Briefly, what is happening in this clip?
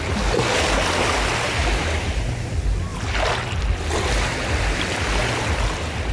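Sea surf.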